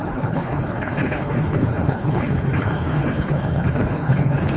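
Bus in motion heard from inside the cabin: a steady drone of its engine together with tyre and road noise.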